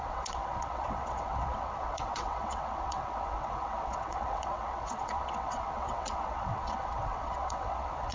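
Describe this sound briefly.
Single-pin picking of a brass Yale pin-tumbler lock cylinder: small, scattered metallic clicks of the pick and pins.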